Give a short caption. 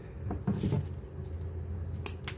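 Hands working thin two-core electrical cable and a small cutting tool, stripping and twisting the wire ends: light rustling and scraping.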